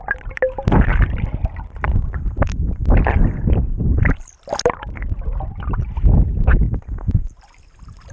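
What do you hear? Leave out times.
Sea water splashing and sloshing over an action camera as it bobs in and out of the surface, with irregular knocks and gurgles.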